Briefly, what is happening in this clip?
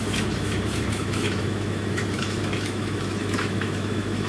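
Industrial sewing machine's motor humming steadily, with small clicks and rustles of fabric being handled at the machine bed.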